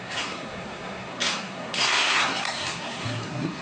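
Small hinged plastic compartment cover on an RC excavator model being pushed shut: a brief rustling scrape about two seconds in, ending in one sharp click as it snaps closed.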